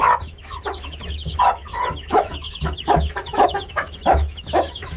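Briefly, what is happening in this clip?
Game chickens clucking.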